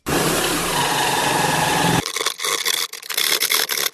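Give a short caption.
Cordless drill with a twist bit running steadily as it bores into a wood panel.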